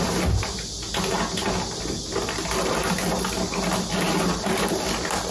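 Light clicks and taps of things being handled on a kitchen counter, with a soft thump about half a second in, over a faint steady low hum.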